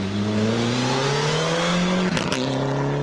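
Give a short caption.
Rally car engines at full throttle, one car after another: each engine climbs in pitch through the gears, with a short drop at every upshift.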